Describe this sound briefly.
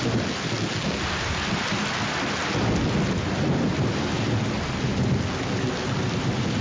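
Heavy rain pouring down, with thunder rumbling low underneath in slow swells.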